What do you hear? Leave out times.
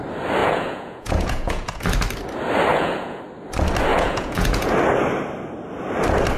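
Sound-design effects.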